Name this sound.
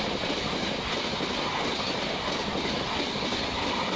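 train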